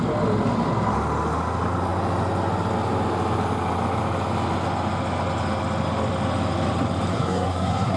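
Engine of a 466-cubic-inch diesel International Harvester hot farm pulling tractor idling steadily at the line before the pull, its low hum shifting slightly about half a second in.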